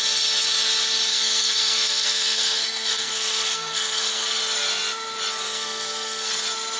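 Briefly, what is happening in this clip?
Woodworking power saw running with a steady hum and cutting hardwood, the cutting noise swelling and easing as boards are fed.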